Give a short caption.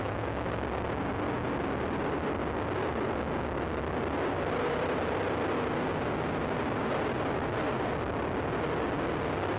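Dirt late model race cars' V8 engines running hard as the field slides through the turn, a steady loud wall of engine noise with no separate passes standing out. The sound is harsh and distorted.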